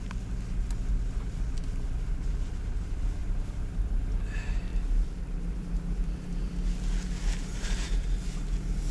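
Car driving on a packed-snow road, heard from inside the cabin: a steady low rumble of engine and tyres.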